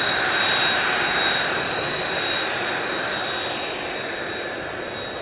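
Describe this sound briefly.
Kawasaki T-4 jet trainer's twin turbofan engines running with a steady high whine.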